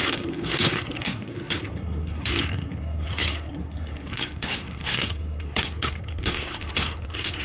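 Two Beyblade Burst Pro Series tops, one of them Brave Valtryek, spinning in a plastic stadium: a steady low whir broken by sharp clacks as they collide again and again, the hits coming thick and fast near the end.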